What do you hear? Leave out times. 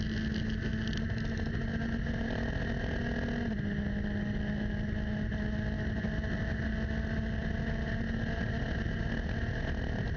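Formula Enterprises 2 race car's Mazda four-cylinder engine at high revs, heard onboard at speed with wind rush. It holds a steady high note through two quick upshifts.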